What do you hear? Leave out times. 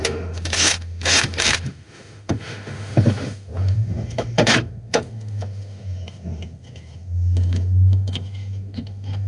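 Power drill boring a twist bit through a 4 mm oiled steel plate, throwing curled swarf.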